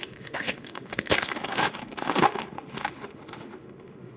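Trading card pack wrapper being torn open and crinkled by hand: a busy run of crinkling that is loudest in the middle and dies down after about three seconds.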